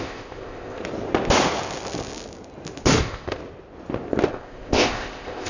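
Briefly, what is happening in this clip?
WECO Gladiator bombette fireworks battery firing.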